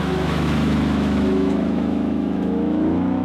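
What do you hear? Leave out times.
A Toyota LandCruiser's engine pulls through a river crossing with water surging around the front.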